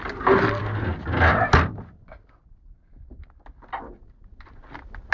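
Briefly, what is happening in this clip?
Sliding side door of an old Volkswagen Type 2 bus running along its track with a rough rumble and knocks.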